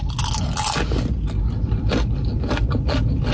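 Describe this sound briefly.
A person chewing crunchy food close to the microphone.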